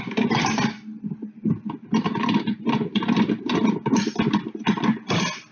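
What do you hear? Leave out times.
Metal clanking and scraping from the wing-nut clamps on the lid of a Harbor Freight resin-casting pressure pot as they are loosened with a wrench and swung free.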